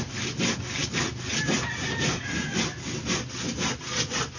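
Wood being cut with a hand saw in quick, even back-and-forth strokes, about four a second.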